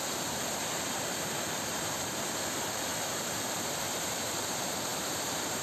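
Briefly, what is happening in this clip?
Water overflowing a dam's spillway: a loud, steady rush of falling water.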